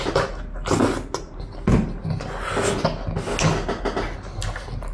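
A man chewing pizza close to the microphone: soft mouth and chewing sounds with a few sharp clicks, the loudest about two seconds in.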